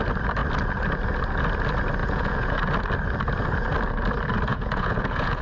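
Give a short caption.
Radio-controlled monster truck driving over dry grass and dirt, heard from a camera mounted on it: a steady rumble of motor, gears and tyres.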